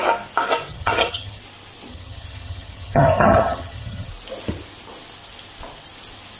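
Chicken pieces and butter sizzling in a frying pan, with a few quick knife scrapes as chopped garlic is pushed off a wooden board into the pan, a louder knock about three seconds in, then a wooden spatula stirring the garlic in.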